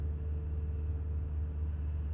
soundscape at the edge of the coal mining, drones from a distant huge bucket-wheel excavator at work.
Erkelenz, Germany